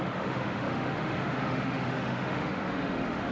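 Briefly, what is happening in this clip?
A large ship's machinery running with a steady low hum under a broad rushing noise while the ship is being moored.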